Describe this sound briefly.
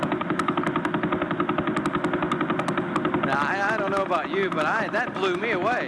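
Radio-telescope recording of the Vela pulsar played as sound.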